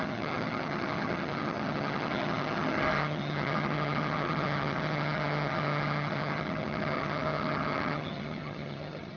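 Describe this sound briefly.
Heavy diesel truck engine running steadily, with a few sharp knocks.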